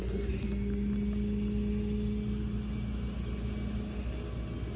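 Rollback tow truck's engine and hydraulic pump running while the tilt bed is worked: a steady low rumble with a steady hum, whose lower tone stops about four seconds in.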